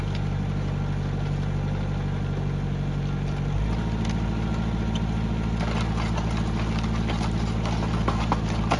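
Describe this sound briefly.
Tractor engine running steadily as it drives a three-point-hitch post hole auger.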